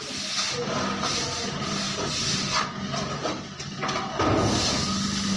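A flat steel plastering trowel scraping and rubbing over a plastered ceiling as it smooths the plaster, with one louder scrape about four seconds in.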